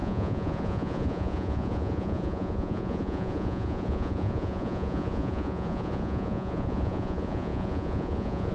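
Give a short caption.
Turbocharged Can-Am UTV engine running hard at racing speed over a dirt road, with tyre and gravel noise and heavy wind buffeting on the onboard microphone.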